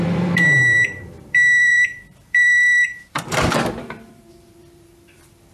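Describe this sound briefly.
Microwave oven finishing its cycle.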